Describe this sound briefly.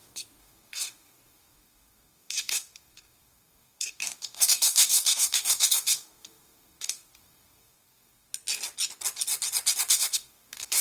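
Hand file rasping across a small damaged metal nut in repeated strokes, in runs broken by short pauses; the nut's flats are being filed down so a socket will fit on it.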